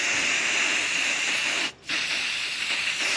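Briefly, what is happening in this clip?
Aerosol spray-paint can hissing as black paint is sprayed.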